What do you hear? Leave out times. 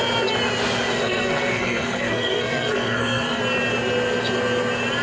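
Baileigh DP-1500VS 20-inch variable-speed drill press running unloaded, its inverter-driven motor and drive making a steady whine. The whine falls in pitch as the speed knob is turned down.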